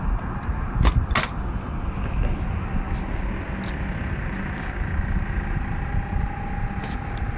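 The Gulfstream 450's cabin door handle and latch being worked, giving two sharp clicks about a second in, then a few fainter ticks as the door swings open, over a steady low rumble. A faint steady whine starts about five and a half seconds in.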